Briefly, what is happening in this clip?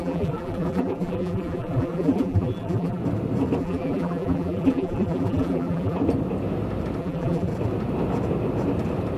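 Running noise of a Tobu 100 series Spacia limited-express electric train at speed, heard from inside the car: a steady rumble of wheels on rail.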